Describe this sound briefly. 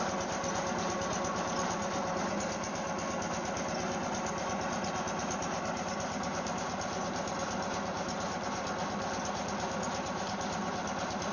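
Small stationary engine running steadily, belt-driving a flywheel chaff cutter as green fodder stalks are fed in and chopped, an even, fast mechanical clatter.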